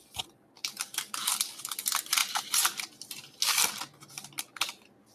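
A foil trading-card pack wrapper is torn open and crinkled, with the cards being handled. The run of crackling rustles stops shortly before the end.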